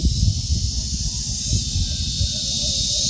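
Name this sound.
insects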